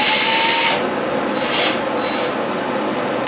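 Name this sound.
drill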